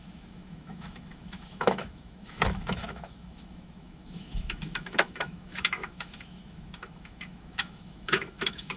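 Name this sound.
engine bay work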